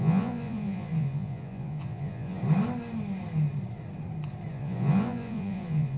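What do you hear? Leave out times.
Revving motor sound with a steady running hum underneath.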